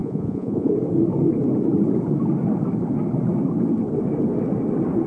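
Steady low, muffled rumble of underwater ambience, with no distinct events.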